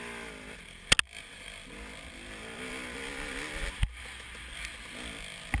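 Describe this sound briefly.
Dirt bike engine heard onboard, revving up and down as the rider works the throttle along a tight woods trail. A few sharp knocks from the bike jolting over the trail.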